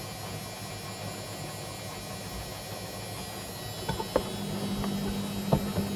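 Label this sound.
washing machine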